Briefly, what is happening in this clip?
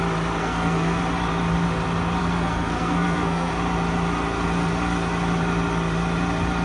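Mercury outboard motor running steadily at low speed as the boat gets underway.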